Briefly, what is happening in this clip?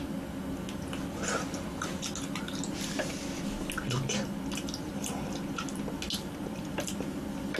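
Soft green grape jelly balls being pinched apart and eaten: scattered small wet clicks and squishes.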